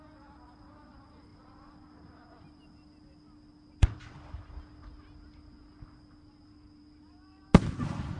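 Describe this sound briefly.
Aerial fireworks shells going off in the distance.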